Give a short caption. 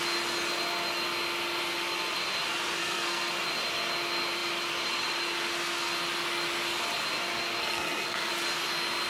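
Makita backpack vacuum running on a hardwood floor.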